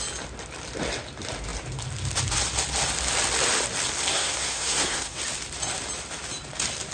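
Plastic packaging crinkling and rustling in irregular bursts as a shipping bag is handled and opened.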